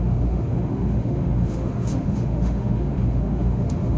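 Steady low rumble of background noise, with a few faint light ticks.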